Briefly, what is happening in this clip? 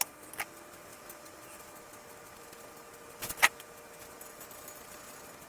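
Brush painting: a few short, light clicks and taps from a paintbrush and a small open paint tin as paint is applied to metal vise parts.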